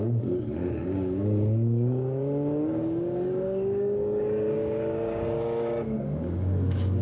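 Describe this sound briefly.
A Ferrari 348's V8 is revved in repeated rising and falling blips as the car pulls away slowly.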